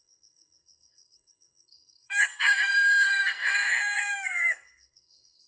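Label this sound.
rooster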